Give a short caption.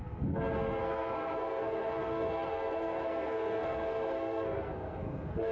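A GE AC44CW locomotive's horn sounds for the crossing: one long blast.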